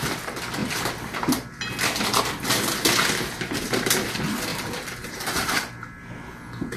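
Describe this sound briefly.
Plastic bag of shredded cheese crinkling and rustling as a hand reaches in for cheese.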